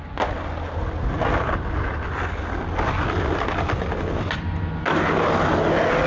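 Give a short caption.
Skateboard wheels rolling on asphalt, with a few sharp clacks of the board hitting the ground.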